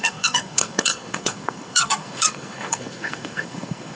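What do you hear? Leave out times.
Squeaky toy squeaking over and over as a puppy bites down on it: short, high squeaks in quick clusters of several at a time, with brief pauses between the clusters.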